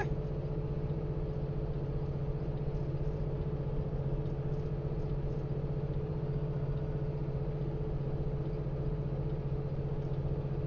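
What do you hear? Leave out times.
Inside the cab of a heavily loaded semi truck climbing a long grade: the diesel engine drones steadily under load over road noise.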